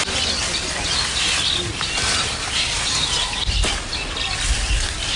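Birds chirping here and there over steady outdoor background noise, with low thumps about three and a half seconds in and again shortly before the end.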